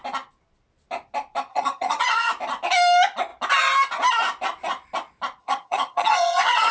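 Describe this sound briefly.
Chickens cackling together in repeated bouts of rapid clucks that build to longer, drawn-out squawks, with short pauses between bouts.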